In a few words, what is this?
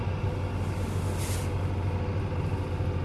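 diesel engine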